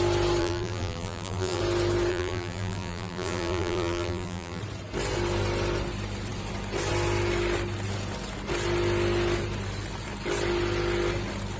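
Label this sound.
packing machine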